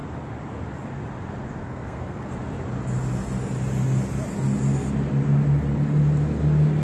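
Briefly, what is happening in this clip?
City street traffic: motor vehicles running and passing close by.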